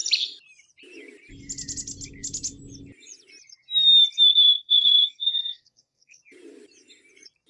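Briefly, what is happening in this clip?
Black-capped chickadee calling.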